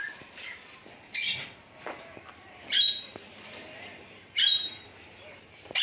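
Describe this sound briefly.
Pet parrots calling: short squawks and whistles scattered throughout.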